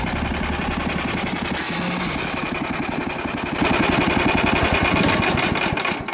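Snowmobile engine running with a rapid, even pulse as the machine travels over the ice, louder from about halfway through, then dying away shortly before the end as it stops.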